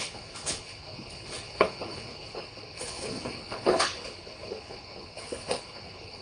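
Radiator bug screen being worked into its notches by hand: scattered light knocks, clicks and scrapes of the screen against the radiator and frame, with the sharpest clicks about one and a half and three and a half seconds in.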